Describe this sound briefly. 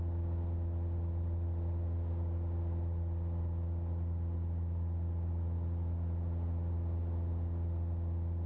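Piston engine and propeller of a single-engine light airplane droning steadily in flight, heard from inside the cabin as a loud, even low hum.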